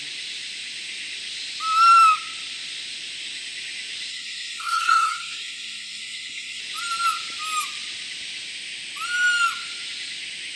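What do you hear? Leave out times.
Hand-blown barking deer (muntjac) call.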